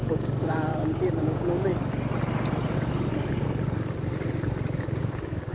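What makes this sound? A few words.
motorcycle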